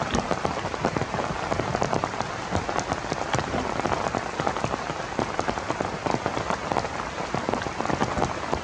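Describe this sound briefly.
Steady heavy rain falling, a constant hiss dense with sharp raindrop ticks.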